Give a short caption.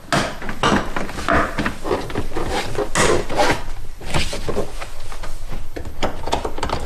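Plastic boot sill trim panel being pressed and clipped back into place: a series of sharp plastic clicks and knocks.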